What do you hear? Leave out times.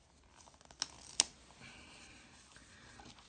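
Paper planner stickers and their sheet being handled: faint rustling and peeling, with a few sharp taps as stickers are pressed down.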